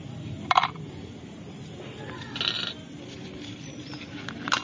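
Small clicks and taps of a knife against biscuits and a steel plate as the cream filling is scraped off chocolate sandwich biscuits. A brief, louder sharp sound comes about a second in, and a cluster of clicks comes near the end.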